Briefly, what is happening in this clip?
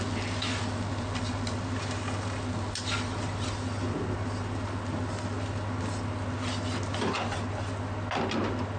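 Soba noodles, onions and meat sizzling in a frying pan while being stirred and tossed with wooden cooking chopsticks, with scattered clicks of the chopsticks against the pan.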